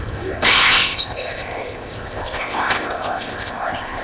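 A sudden short burst of noise a little over half a second in, the loudest sound here, followed later by faint voice-like sounds.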